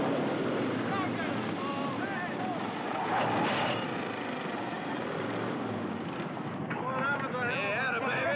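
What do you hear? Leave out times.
Several motorcycle engines running and revving together, rising and falling in pitch, with men shouting over them.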